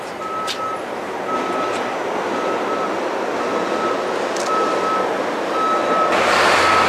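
A vehicle's back-up alarm beeping steadily, about one half-second beep a second, over street noise. Near the end a louder rush of traffic or engine noise joins in.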